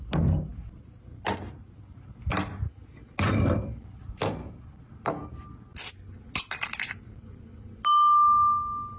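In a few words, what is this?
beer bottle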